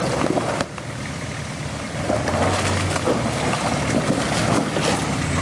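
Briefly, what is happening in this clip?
Nissan Patrol 4x4's engine working under load as it crawls over rocks and mud on a steep trail.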